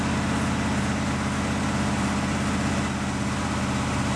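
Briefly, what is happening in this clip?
Square-body Chevrolet pickup's engine idling steadily, shortly after a quick start.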